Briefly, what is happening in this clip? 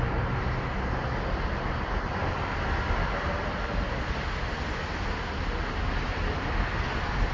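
Steady, distant city street traffic.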